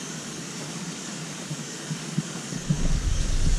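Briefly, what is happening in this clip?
Steady rushing noise of a waterfall.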